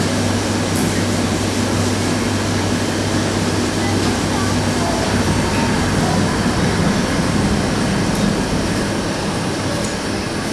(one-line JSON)
{"title": "sirény Praha, Česká republika - Sirény ve Veletržním paláci", "date": "2014-11-13 12:01:00", "description": "Regularly 1st wednesday every Month you can hear the sirens air raid test at noon thi stime recorded on the top floor of the Trade Fair Palace National Gallery in Prague", "latitude": "50.10", "longitude": "14.43", "altitude": "213", "timezone": "Europe/Prague"}